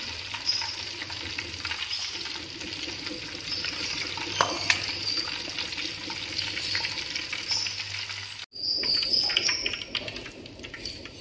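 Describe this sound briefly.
Battered papaya pieces deep-frying in hot oil, a steady sizzle, with a metal skimmer and tongs clinking and scraping against the aluminium pan as the pieces are stirred and lifted out.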